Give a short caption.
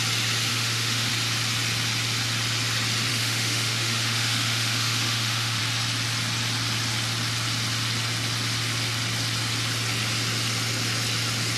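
Vegetables sizzling steadily in a hot wok while being stir-fried, over a constant low hum.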